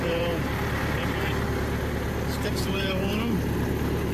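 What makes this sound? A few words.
tractor engine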